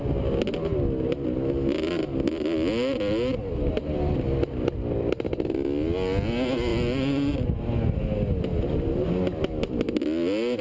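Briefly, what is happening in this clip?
Honda motocross bike's engine revving up and dropping back over and over as the rider accelerates, shifts and slows, heard from the rider's helmet with wind buffeting the microphone.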